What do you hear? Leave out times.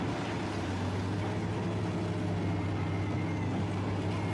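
Lindner Urraco 95 DK mobile shredder running and shredding scrap metal, a steady low machine drone with a dense mechanical noise over it that dips slightly in pitch now and then as the load changes.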